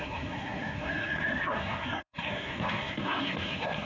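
A rooster crowing: one long held call about a second in, then more calls after a brief total dropout of the sound just past halfway.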